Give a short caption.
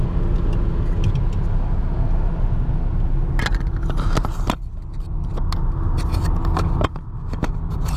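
Car cabin road noise while driving on a rain-wet highway: a steady low rumble of tyres and engine with a droning hum.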